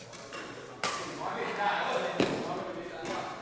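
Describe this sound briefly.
Badminton rackets striking a shuttlecock during a doubles rally: about five sharp strikes, spaced irregularly, each with a short echoing tail in the hall, with players' voices calling between the hits.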